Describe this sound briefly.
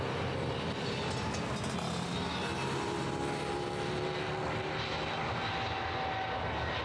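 Boeing 777-300ER's twin GE90 turbofan engines at takeoff power, a loud, steady jet noise through the takeoff roll and climb-out.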